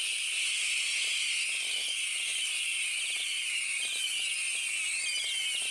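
Four silver comet cakes firing together: a loud, steady sizzling hiss with many pitches sliding downward, over faint repeated thumps of the shots.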